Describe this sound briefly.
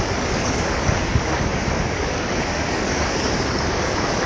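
Ocean waves washing steadily on the shore, with gusts of wind noise on the microphone.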